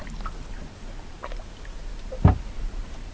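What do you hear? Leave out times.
Water splashing and trickling beside a small boat.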